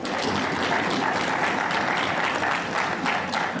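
Audience applauding, a steady patter of many hands clapping that stops near the end.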